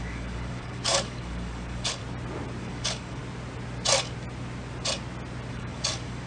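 Two hobby servo motors driven by an Arduino Nano whirring in short bursts about once a second, rocking two small pumpkin figures. The bursts fall into a waltz pattern, one stronger followed by two lighter, repeating every three seconds.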